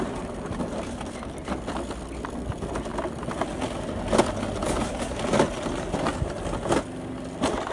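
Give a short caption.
Mountain coaster sled running down its tubular steel rail: a steady rolling rumble of the wheels with frequent clacks and knocks.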